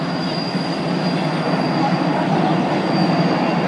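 Steady rumble of a passing vehicle, growing louder, with a faint thin high whine above it.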